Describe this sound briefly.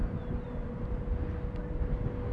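Steady rumble of jet aircraft engines running at a distance, with a constant whine over it.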